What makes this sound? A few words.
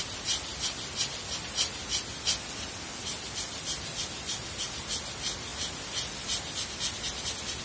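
marker pen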